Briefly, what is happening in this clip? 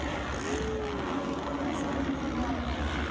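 Several motocross bikes racing on a dirt track, their engines revving up and down over one another in a continuous loud din.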